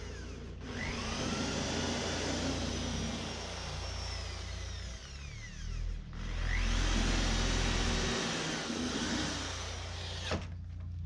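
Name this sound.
electric drill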